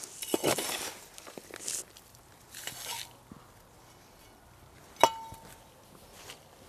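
Potting soil scooped and poured into a small pot with a metal hand scoop, in a few short gritty rushes. About four and a half seconds in, the scoop gives one sharp metallic clink that rings briefly.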